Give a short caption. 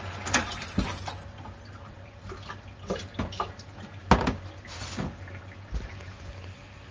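Pot of miso soup with fried tofu and wakame simmering: a liquid bubbling with scattered sharper pops and clicks.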